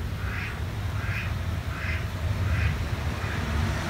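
A bird calling faintly: four short calls evenly spaced about two-thirds of a second apart, with a fainter fifth near the end, over a low steady rumble.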